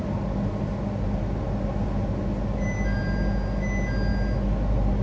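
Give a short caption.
JR East 701 series electric train running, heard inside the passenger car: a steady rumble of wheels on rail and running gear.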